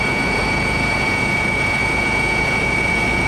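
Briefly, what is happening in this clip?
Aircraft engine noise heard from inside the aircraft, a steady drone with a constant high whine.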